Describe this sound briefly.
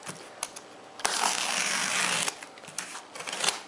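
A cardboard shipping box being opened by hand.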